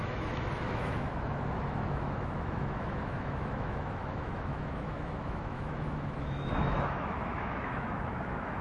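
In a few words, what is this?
traffic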